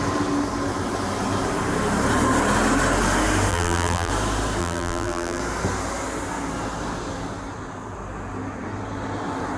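Street traffic: a motor vehicle passes, its noise swelling to a peak about three seconds in and fading away, over a steady low rumble.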